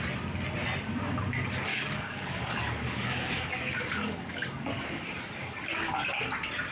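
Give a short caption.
Wooden spatula stirring a thin milky halaya mixture in a large aluminium wok, the liquid sloshing and splashing in irregular swishes.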